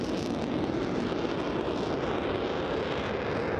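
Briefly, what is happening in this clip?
Jet engine noise from U.S. Air Force Thunderbirds F-16 fighter jets flying past, loud throughout.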